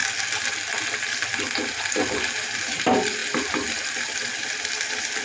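Masala paste frying in oil in a clay pot with a steady, faint sizzle, at the stage where the oil has separated out. A wooden spatula scrapes and clicks against the pot a few times in the first half, with one sharp knock about three seconds in as the loudest sound.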